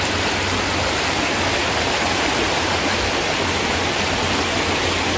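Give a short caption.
Shallow rocky creek flowing over stones, a steady, unbroken rush of running water.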